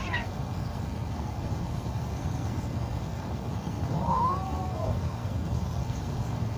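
Stray cats meowing: a brief call near the start, then a longer, louder meow about three and a half seconds in that rises and falls in pitch.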